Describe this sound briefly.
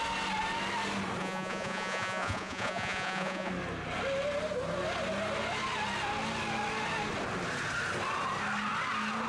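Toyota HiAce rally van driven flat out on a tarmac stage: the engine revs up and drops back again and again through gear changes, while the tyres squeal and skid as the van slides through tight turns.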